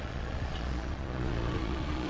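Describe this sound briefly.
Small motorcycle being ridden through city traffic: its engine running steadily under a constant rumble of road and wind noise.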